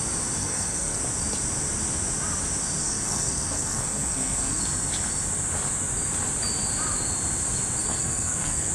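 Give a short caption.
A steady, shrill chorus of summer cicadas in the trees, with fūrin wind chimes ringing faintly now and then as the breeze swings their paper strips.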